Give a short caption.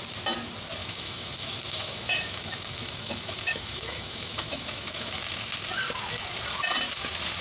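Onions and tomato paste sizzling in a hot pot while a spoon stirs and scrapes through them, knocking against the pot in many short sharp clicks over a steady frying hiss.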